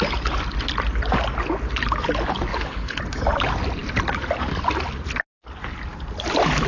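Double-bladed paddle strokes from an inflatable packraft: the blades dip in, water trickles and drips off them in small irregular splashes, over a low steady rumble. The sound cuts out completely for a moment about five and a half seconds in.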